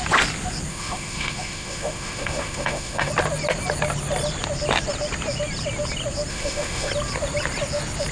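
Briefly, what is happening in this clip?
Steady outdoor chorus of swamp wildlife, frogs and insects, going on without a break.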